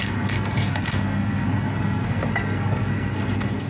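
A hand salt mill turned over a pot of soup, ticking a few times in the first second, then a single light clink a little later, over a steady low hum.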